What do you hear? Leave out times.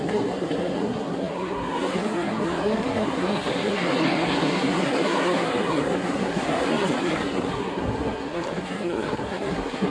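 Whitewater of the Isar rushing around an inflatable kayak as it runs a rapid, heard close to the water, with wind buffeting the microphone.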